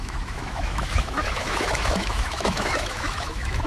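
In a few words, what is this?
ducks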